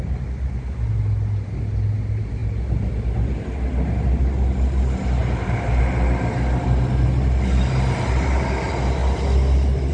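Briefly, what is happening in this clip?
A NI Railways diesel multiple unit passing close by over a level crossing: a loud, low engine drone with the run of wheels on the rails.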